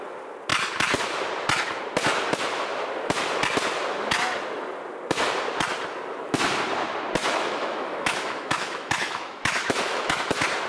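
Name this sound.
fireworks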